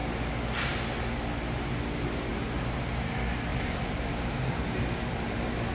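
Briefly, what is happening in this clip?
Steady drone and hum of an indoor inline hockey rink during play.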